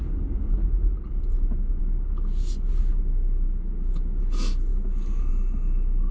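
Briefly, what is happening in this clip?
Jeep engine running low and steady as it crawls over a rocky trail.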